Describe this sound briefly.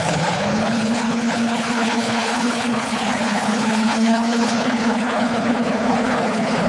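Volkswagen Golf Mk2 race car's engine revving hard, its note rising and falling again and again as the car accelerates and lifts off between the cones of a slalom course, inside a large exhibition hall.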